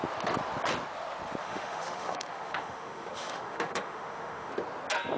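Clicks and clunks of a 1988 Toyota MR2's door and latches being worked, a string of short knocks with the loudest about half a second in and a longer scuffling noise near the end.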